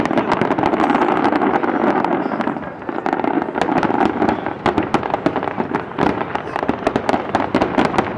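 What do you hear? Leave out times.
Large aerial fireworks display, many shells bursting in rapid succession so that the bangs run together into a continuous loud barrage.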